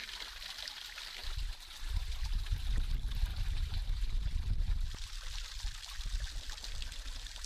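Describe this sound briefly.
Water running and trickling steadily, its hiss stepping louder and quieter a few times, with low rumbling in stretches.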